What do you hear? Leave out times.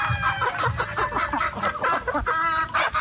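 A flock of gamefowl chickens clucking and calling over feed.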